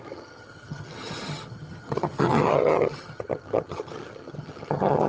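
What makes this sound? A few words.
impact driver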